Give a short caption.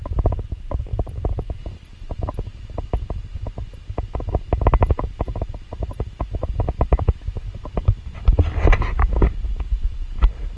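Footsteps and knocking, rubbing handling noise on a handheld GoPro's microphone while walking, over a steady low rumble.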